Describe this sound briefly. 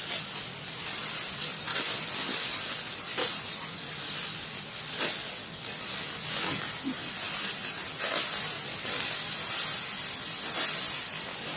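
Ripe rice stalks being cut by hand with a sickle.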